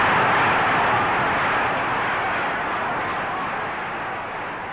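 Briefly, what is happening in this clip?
Boxing crowd noise on an old fight-film soundtrack.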